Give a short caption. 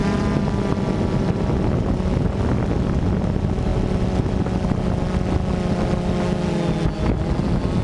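Multirotor drone's electric motors and propellers whining, the pitch dipping and rising together with throttle changes.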